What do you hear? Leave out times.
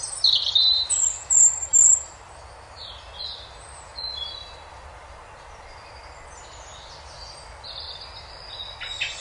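Songbirds singing in short, separate phrases of high chirps and quick trills.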